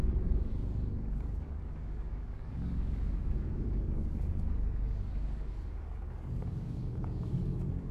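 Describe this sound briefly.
Dark ambient drone.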